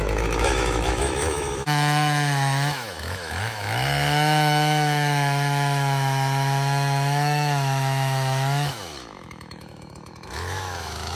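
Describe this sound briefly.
Gas chainsaw felling a dead birch snag.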